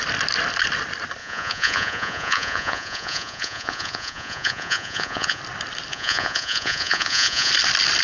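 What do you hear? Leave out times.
Ice axe picks and crampons striking and kicking into snow-covered waterfall ice: an irregular string of sharp hits and crunches, over a steady rustling hiss that swells and fades several times.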